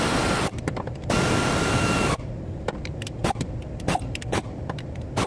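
Pneumatic air ratchet running in two bursts, a loud hissing whir with a steady whine, as it turns a bolt on the timing-chain guide. After that comes a string of short, sharp clicks.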